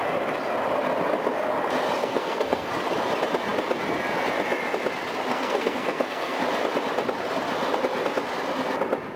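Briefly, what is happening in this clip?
Electric multiple-unit commuter train passing close by, its steel wheels clattering over the rails.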